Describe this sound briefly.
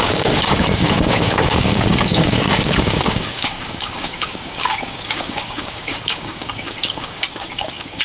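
Wood fire crackling and popping on an open hearth, irregular sharp cracks over a soft hiss, with a steady high-pitched tone underneath.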